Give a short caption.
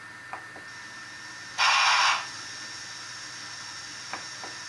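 Märklin BR 39 model steam locomotive's ESU LokSound V4.0 decoder playing standing-still steam sounds through its small speaker.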